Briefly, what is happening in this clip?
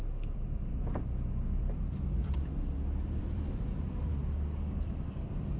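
Low, steady rumble of a car's engine and tyres heard from inside the cabin while driving slowly.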